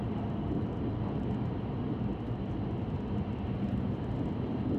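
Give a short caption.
Cabin running noise of an E5-series Shinkansen at high speed: a steady rumble and rush with a low hum, heard from inside the passenger car.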